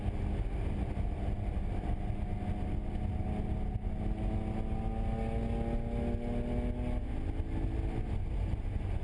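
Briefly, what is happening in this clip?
Honda S2000's four-cylinder engine heard from inside the cabin at track speed.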